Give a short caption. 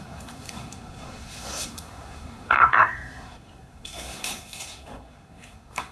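A ceramic dog bowl and a stainless steel cup clinking and clattering on a tiled floor as milk is about to be poured.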